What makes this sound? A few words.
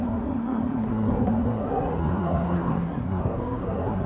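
car engine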